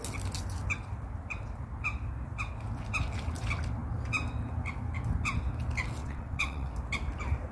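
An animal's short, high call repeated about two times a second, each note dropping slightly in pitch, over a steady low rumble.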